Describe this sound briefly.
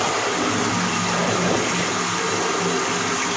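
Tap running steadily into a ceramic wash basin, the water draining through a newly fitted PVC bottle trap as a flow test of the drain.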